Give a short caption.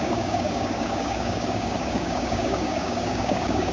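Steady rush of a rocky mountain stream flowing, an even wash of water noise with no breaks.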